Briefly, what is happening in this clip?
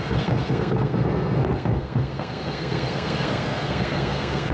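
Fireworks display: a rapid, continuous run of bangs and crackles over a steady rumble.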